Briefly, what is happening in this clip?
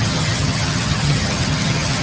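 Steady background noise: an even low rumble with a hiss over it, unchanging throughout.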